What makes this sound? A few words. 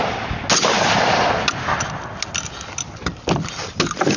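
rifle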